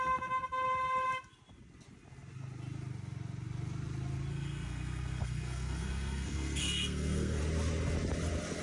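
A vehicle horn sounds one steady tone and cuts off after about a second and a half. Then the Yamaha R15 V3's single-cylinder engine picks up, its revs climbing steadily for several seconds as the motorcycle accelerates, and eases off near the end.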